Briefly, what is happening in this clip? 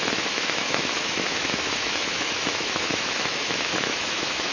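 Steady heavy rain falling on standing floodwater and leafy shrubs: a dense, even hiss of countless drops that barely changes, easing for a moment late on.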